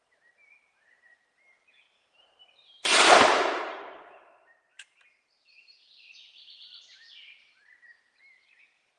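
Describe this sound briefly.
A single shot from a Karl Pirko black-powder percussion over-under double rifle firing a buckshot load.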